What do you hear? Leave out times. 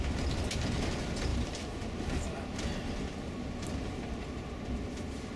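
Tour bus driving, heard from inside the cabin: a steady low engine and road rumble, with frequent small clicks and rattles from the bus interior.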